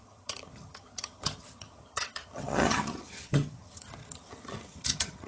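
LEGO bricks being handled: scattered small plastic clicks and taps as pieces are pressed together and set down on a wooden table, with a louder knock about three and a half seconds in.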